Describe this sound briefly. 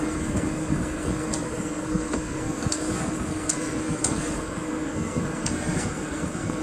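Black plastic spatula stirring vegetables in a nonstick wok.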